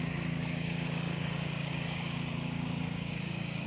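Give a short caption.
Small gas-engine pressure washer running steadily, with the hiss of its high-pressure water spray.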